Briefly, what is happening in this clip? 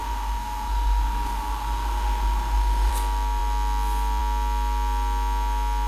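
Steady electrical mains hum.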